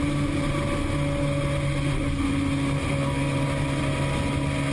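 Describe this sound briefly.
Sport-bike engine at full throttle near top speed, with wind rush.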